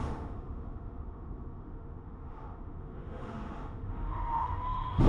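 Road and engine noise heard through a car dashcam, with other vehicles passing. Near the end a steady tone sounds for about a second, then a sudden loud thump.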